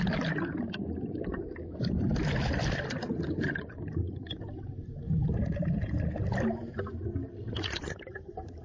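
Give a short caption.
Scuba regulator breathing heard underwater: each exhale sends a burst of bubbles rushing and gurgling past the microphone.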